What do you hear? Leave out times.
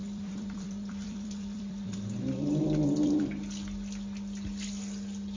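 Water dripping and squelching as a hand squeezes and rubs a freshly bathed cat's soaking-wet fur, with a steady low hum underneath.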